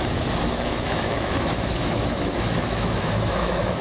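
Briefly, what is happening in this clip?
Large military transport helicopters with their rotors and turbine engines running steadily and loudly as they lift off and fly away.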